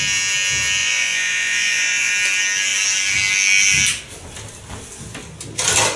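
Electric hair clipper buzzing steadily as it trims lines into short hair at the nape, then switched off about three and a half seconds in. A click follows near the end.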